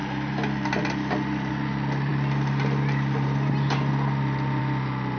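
Tracked excavator's diesel engine running steadily while it digs into a sand pile, with a few light knocks and clanks.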